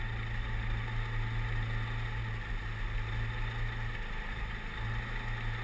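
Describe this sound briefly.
Pipistrel Virus SW 100's Rotax 912 flat-four engine and propeller running at low throttle while taxiing.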